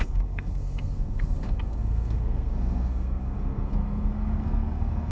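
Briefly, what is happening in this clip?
Volvo XC60's 2.0-litre diesel engine and road noise inside the moving car, a steady low rumble.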